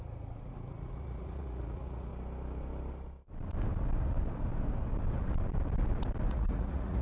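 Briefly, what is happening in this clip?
Sport motorcycle riding at highway speed: a steady engine note mixed with rushing wind on the microphone.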